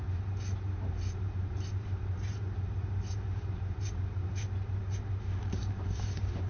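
Alcohol marker's brush tip scratching across cardstock in short, faint strokes about two a second. Near the end the strokes stop and the card is shifted on the desk with a soft rustle and a light knock.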